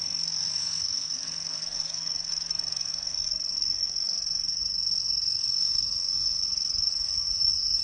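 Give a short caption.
Cordless drill with a quarter-inch bit running continuously under load, drilling out an existing screw hole in a motorcycle's rear fender.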